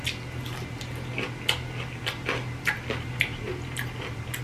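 Close-miked chewing of a fried chicken tender: irregular crunchy, wet mouth clicks, several a second, over a steady low hum.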